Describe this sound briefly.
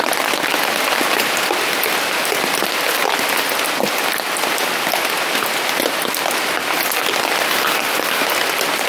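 Steady rain pattering on a tent, heard from inside: an even hiss with many sharp, irregular drop hits.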